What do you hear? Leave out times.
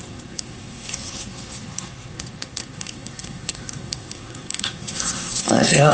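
Craft scissors snipping around a stamped cardstock flower in many small, quick cuts.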